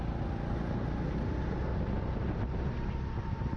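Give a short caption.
Go-kart engine running hard on track, heard from the kart itself.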